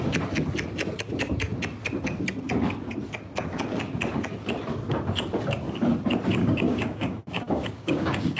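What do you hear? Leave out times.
Bulldog puppies play-fighting over a rope toy.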